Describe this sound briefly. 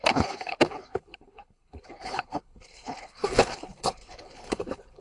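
Handling noise from a handheld camera as a person climbs out of a car: irregular rustling with a string of sharp clicks and knocks.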